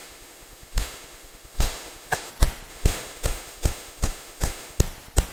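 A series of about a dozen sharp knocks, spaced out at first, then settling into an even beat of about two and a half a second.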